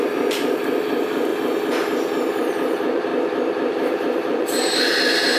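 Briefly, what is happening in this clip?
Hydraulic system of a LESU 1/14 RC truck-mounted crane running as the crane is folded back: a steady pulsing hum.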